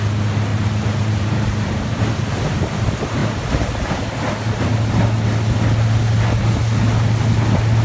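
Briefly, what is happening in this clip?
Tiller-steered outboard motor on a small aluminium boat throttling up.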